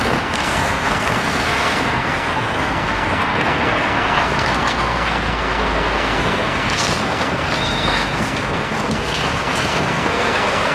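Steady street traffic noise: a continuous even rush of passing road vehicles, with a few faint knocks over it.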